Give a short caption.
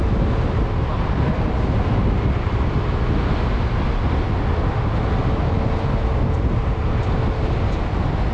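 Wind buffeting the microphone of a moving motor scooter, over the drone of the scooter's single-cylinder engine.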